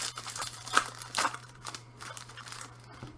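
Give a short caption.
Foil wrappers of MVP hockey card packs crinkling and tearing as gloved hands open them and pull the cards out, in irregular crackly spurts.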